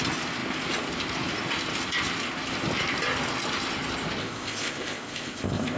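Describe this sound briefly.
Two tractors, a New Holland TM120 and a John Deere 6620, running steadily under load while ploughing.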